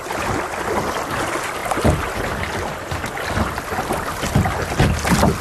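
Flowing creek water rushing steadily around a kayak, with brief splashes about one and a half seconds in and again near the end.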